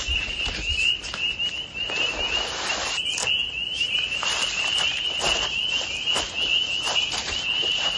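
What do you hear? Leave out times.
Chorus of spring peepers: many short, high, rising peeps overlapping without a break.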